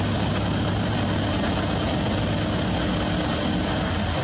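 Steady low drone of a river passenger launch's engines running at speed, over a constant hiss of rushing water and wind.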